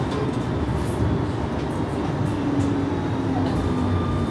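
A London Tramlink tram heard from inside its driving cab, giving a steady low rumble and hum, with a faint tone from the drive coming in through the middle.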